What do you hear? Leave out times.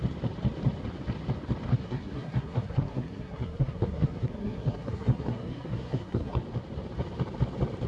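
Crashed helicopter's engine still turning with its rotor blades broken off: a steady low rumble with a rapid, regular thumping.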